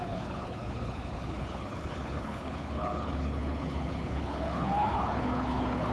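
Low drone of a passing river cruise ship's engines. A steady whine glides up in pitch about four and a half seconds in and then holds.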